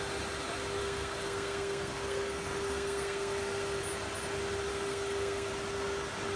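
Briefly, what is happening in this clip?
SGMNC automatic loading/unloading CNC router cutting a wood panel: its spindle holds one steady hum over a constant rushing noise from the machine and its dust extraction.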